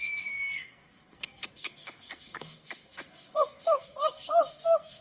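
Birds calling in the open. A single high whistle is held for about a second at the start. A quick run of sharp clicks follows, and about a second before the end come five short, harsh crow caws in quick succession, the loudest sounds here.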